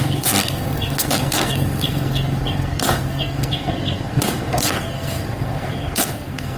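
Irregular sharp knocks and taps, about a dozen, from hand work on a rice threshing machine, over a low steady hum, with faint short high chirps throughout.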